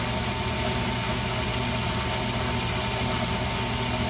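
Tormach AF50 bandsaw running steadily, its blade cutting through a 3-inch square block of solid aluminum. A constant high tone sits over the motor hum.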